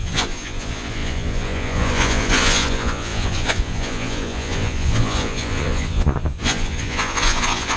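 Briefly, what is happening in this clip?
Mountain bike ridden fast down a dirt trail: tyres rolling and scrubbing over dirt and rocks, with many sharp knocks and rattles from the bike over bumps and landings.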